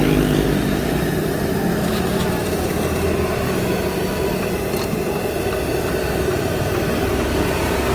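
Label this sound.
traffic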